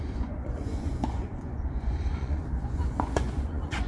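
A few sharp knocks of a tennis ball, once about a second in and several close together near the end, over a steady low rumble.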